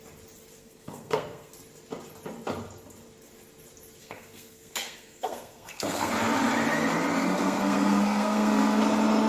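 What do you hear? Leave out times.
Clatter and knocks of a mixer-grinder jar and lid being handled and set in place.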